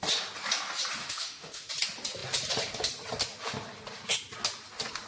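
A spaniel's claws clicking and tapping irregularly on a laminate floor as it moves about, faint.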